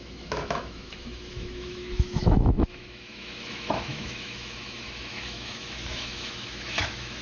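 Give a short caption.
Raw chopped shrimp tipped into a hot stainless steel sauté pan of diced vegetables.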